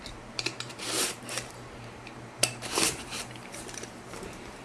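A heavy shipping box being handled: scattered rustles, scrapes and light knocks, the strongest about a second in and near three seconds, over a faint steady hum.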